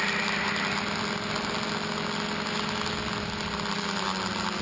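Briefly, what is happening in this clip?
Motor and propeller of an FPV model aircraft, heard through its onboard GoPro: a steady humming tone whose pitch drifts slightly down and up as the throttle changes, over a constant rush of air noise.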